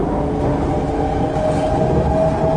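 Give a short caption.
Two Singapore MRT trains, a C151C and a C151A, heard from inside the cars while running between stations. The traction motors give a whine that slowly rises in pitch as the trains gather speed, over a steady rumble of wheels on rail.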